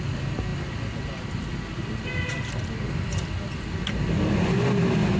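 Steady low engine hum of a motor vehicle running nearby, swelling louder with a pitch that rises and falls about three and a half to four and a half seconds in as a vehicle passes. A couple of light metallic clicks sound in between.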